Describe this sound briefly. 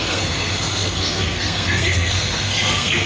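Small birds chirping outside: scattered short falling chirps.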